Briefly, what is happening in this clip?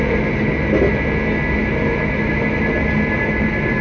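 Passenger train running, heard from inside the carriage: a steady rumble of wheels and running gear, with several held tones that drift slowly in pitch. A few sharp knocks or rattles come through now and then.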